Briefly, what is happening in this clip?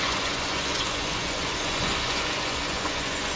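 Steady machine hum with an even hiss.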